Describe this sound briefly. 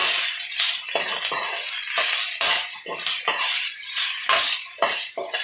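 Metal spoon stirring and scraping food around a wok in irregular strokes with light clinks, over the sizzle of stir-frying.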